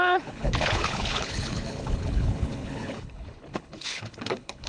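Wind and water washing against a small boat's hull. A brief pitched voice cry comes right at the start, and scattered light clicks and knocks follow in the quieter second half.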